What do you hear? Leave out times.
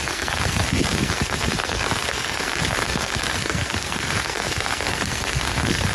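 Steady rainfall: an even hiss of rain with many small drop ticks, and a low rumble that swells and fades now and then.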